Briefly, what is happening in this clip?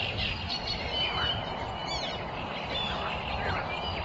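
Many small birds chirping and singing, short quick calls overlapping one another, over a steady low rumble.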